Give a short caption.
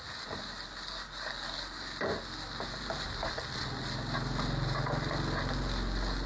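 Fried rice with shrimp and squid sizzling in a hot non-stick wok as it is stirred and tossed with a spatula, with a steady sizzle, small scraping clicks, and a few sharp knocks of the spatula against the pan.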